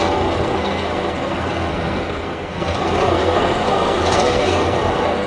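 Milling machine running with an end mill cutting into a metal arm part: a steady motor hum under the noise of the cut.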